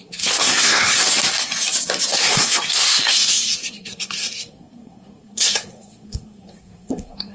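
Sheets of paper rustling and sliding for about three seconds as the written page is pulled away and a blank sheet laid down, then a few faint taps.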